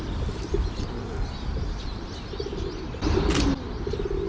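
Pigeons cooing in repeated low calls, with one short loud rush of noise about three seconds in.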